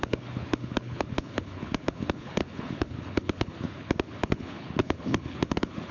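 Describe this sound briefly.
Barrage of 1.4G consumer fireworks.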